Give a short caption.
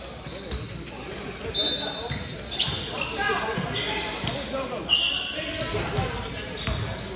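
Indoor basketball game on a hardwood court: a ball dribbled in quick runs of bounces, sneakers squeaking, and players shouting, all echoing in a large gym.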